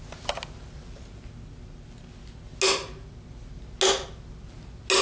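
Three sharp metallic taps about a second apart, each with a brief ring: a small hammer striking the steel start probe of a Fakopp stress wave timer set into a timber bridge cap. Each tap sends a stress wave across the timber to the stop transducer so its travel time can be read.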